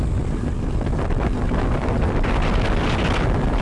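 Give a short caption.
Bajaj Chetak scooter riding along, its engine running steadily under wind buffeting on the microphone.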